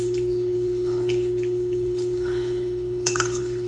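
A steady, single-pitched hum holding one tone without change, with a few faint clicks about three seconds in.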